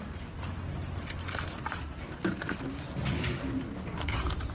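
Scattered light clicks and taps of a Holy Stone U818 drone's plastic frame and arms being handled, with a few sharper clicks about two seconds in and again near the end.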